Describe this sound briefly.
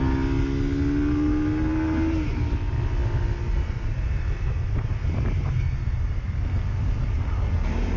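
Honda CRF dual-sport motorcycle's single-cylinder four-stroke engine running under way, heard from on board.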